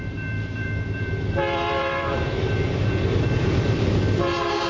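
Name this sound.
train horn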